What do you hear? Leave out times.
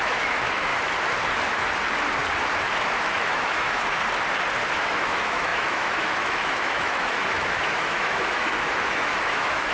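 Audience applauding steadily.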